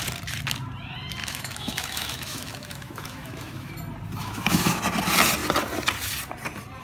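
Packaging being handled in a cardboard box: plastic bags crinkling and cardboard, foam inserts and paper rustling in irregular bursts, loudest about four and a half to six seconds in.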